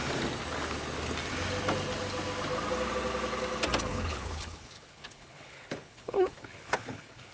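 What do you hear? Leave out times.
Game-drive safari vehicle's engine running with a steady low rumble.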